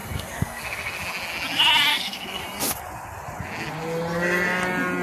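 Sheep bleating: a short, wavering bleat about one and a half seconds in, then a longer, lower bleat held near the end.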